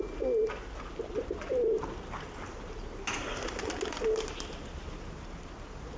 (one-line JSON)
{"title": "Russia, Severodvinsk - Birds in the city", "date": "2013-01-04 13:15:00", "description": "Birds in the city\nrecorded on zoom h4n + roland cs-10em (binaural recording)\nптицы в одном из дворов города Северодвинска", "latitude": "64.54", "longitude": "39.78", "altitude": "7", "timezone": "Europe/Moscow"}